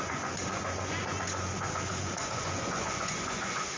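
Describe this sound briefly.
Metro station escalator running: a steady mechanical rumble with a thin, steady whine over it.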